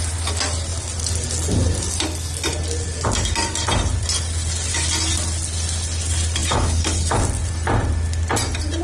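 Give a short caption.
Phuchka puris deep-frying in hot oil, the oil sizzling steadily. Through it come repeated short clicks and scrapes of a perforated metal slotted spoon and a wire spider strainer against the pan as the puris are pressed to puff and lifted out.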